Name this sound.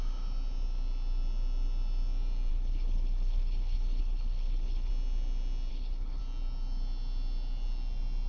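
room noise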